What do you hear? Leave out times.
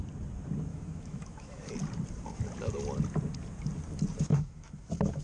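Gear being handled aboard a kayak: the crab-trap rope and buoy rub and knock against the hull and bucket in irregular low thumps.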